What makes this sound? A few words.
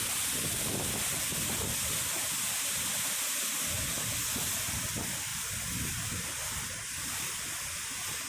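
waterfall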